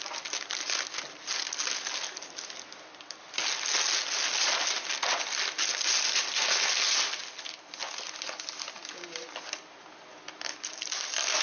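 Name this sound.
plastic bag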